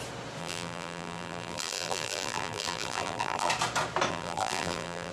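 Ceramic dishes clattering and clinking as a bowl is fetched from among other dishes. It is a quick run of knocks that starts a little under two seconds in and stops about a second before the end.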